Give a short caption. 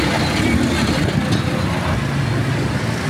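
Street traffic.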